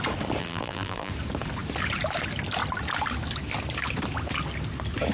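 Water dripping and trickling, with small irregular splashes.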